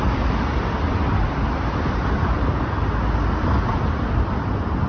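Steady outdoor noise: wind on the microphone over a continuous low rumble, with no distinct event.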